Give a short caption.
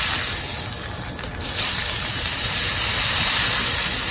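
Soldering iron melting solder along a copper-foiled stained-glass seam, with a faint sizzling hiss from the flux boiling under the tip.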